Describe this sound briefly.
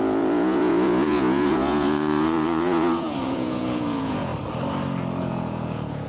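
Yamaha motocross bike's engine revving hard under acceleration, its pitch climbing and dropping again and again through the gears, with several long stretches held at high revs.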